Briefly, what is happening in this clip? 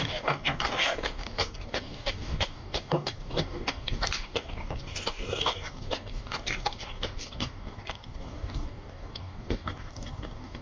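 Close-miked chewing of crisp sea grapes: a dense, continuous run of tiny crunchy pops and crackles.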